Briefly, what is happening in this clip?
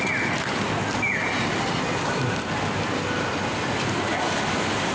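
Street ambience with a steady hum of traffic.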